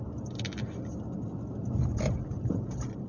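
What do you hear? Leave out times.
Car cabin sound while driving: a steady low engine and road rumble, with a few light clicks or rattles.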